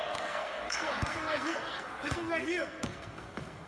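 A basketball bouncing a few times on a gym floor, dull thuds about a second in and near the end, with voices of people in the gym behind it.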